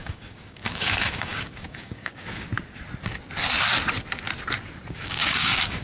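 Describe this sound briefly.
Cardboard mailer being torn open along its tear strip.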